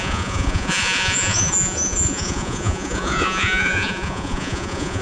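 Birds chirping: a quick run of high, short chirps stepping down in pitch, followed about three seconds in by sliding, wavering calls. About a second in comes a short, loud rustling burst.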